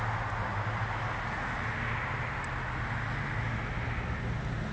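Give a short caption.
Steady low motor-vehicle rumble with a constant hum and a light hiss above it, unchanging throughout.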